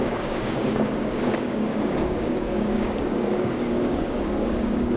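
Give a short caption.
Twin outboard engines of a cabin cruiser running at speed through rough inlet chop.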